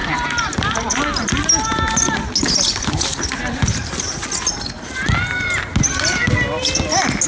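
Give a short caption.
A basketball bouncing on a concrete court during a game.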